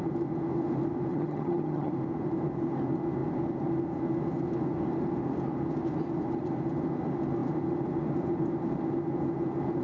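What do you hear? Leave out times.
Steady cabin drone of a Boeing 737-800 in flight, heard inside the cabin over the wing: the CFM56-7B turbofans and airflow make an unbroken low hum, with a thin steady high whine over it.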